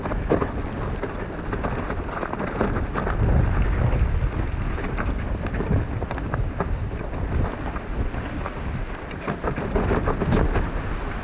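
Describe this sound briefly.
Mountain bike descending a muddy, rocky trail, heard on the rider's action camera: a continuous rumble of wind and tyres over wet ground, broken by frequent knocks and rattles as the bike jolts over rocks and roots.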